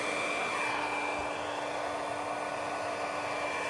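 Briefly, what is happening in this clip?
Hand-held hair dryer switched on and blowing wet acrylic pour paint outward across the canvas, with a steady motor whine over a rush of air.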